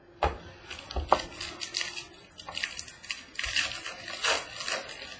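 Trading card pack being opened and its cards handled: a wrapper crinkling and tearing, with a quick irregular run of rustles and small clicks starting about half a second in.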